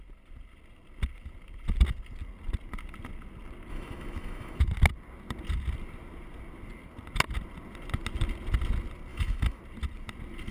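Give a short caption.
Downhill mountain bike descending a dirt forest trail at speed: a steady rush of tyres on dirt and wind, broken by frequent sharp knocks and clatters as the bike hits bumps.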